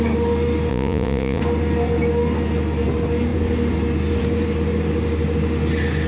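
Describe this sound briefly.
SANY 210 excavator's diesel engine running steadily as it works, with the bucket digging and dumping soil.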